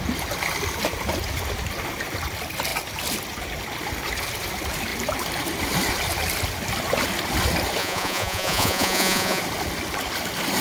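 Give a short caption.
Running water.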